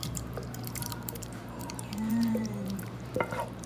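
Thick, saucy cauliflower with cream of mushroom and corn being poured and scraped from a pan into a ceramic dish: wet plops and drips, with sharper clicks of the pan or spoon against the dish near the end. A brief low tone sounds a little past two seconds in.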